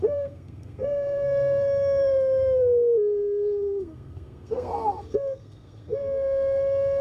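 A caged puter pelung (Barbary dove, Streptopelia risoria) calling: a short rising note, then a long, steady held note that steps down in pitch before fading. A quick rolling cluster of notes follows about four and a half seconds in, then a second long held note begins.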